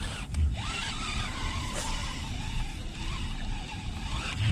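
Wind buffeting the microphone as a steady low rumble, with two stronger thumps, about half a second in and a louder one near the end, over the quiet whir of a baitcasting reel being cranked in.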